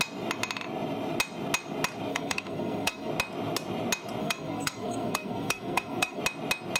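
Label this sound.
hammer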